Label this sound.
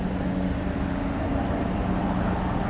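car engine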